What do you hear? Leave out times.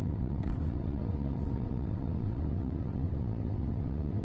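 Airbus A320 cabin noise: a steady drone of the jet engines and airflow, with a low hum and faint tones that drift slightly in pitch. A few faint clicks.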